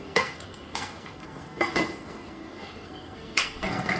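Metal cookware clinking and knocking: a few sharp clanks about a second apart as a pot and its lid are handled. A steady hum starts near the end.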